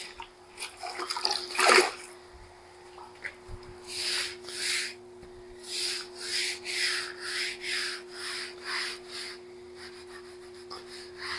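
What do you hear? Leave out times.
A wet sponge being worked back and forth over a freshly grouted concrete countertop and rinsed in a bucket of water, wiping off the soft grout.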